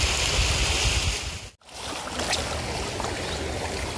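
Wind rumbling on the microphone over the wash of calm sea water, with a brief dropout a little under two seconds in.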